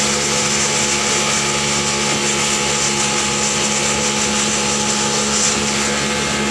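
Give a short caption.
Outboard motor on a small fibreglass boat running steadily at speed, with water rushing past the hull.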